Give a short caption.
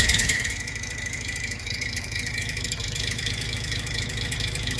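1945 Mack NO 7.5-ton prime mover's gasoline straight-six engine running as the truck drives.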